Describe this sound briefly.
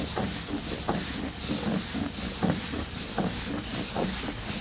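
Cardboard shipping box being cut open with a knife: the blade scraping along packing tape and cardboard.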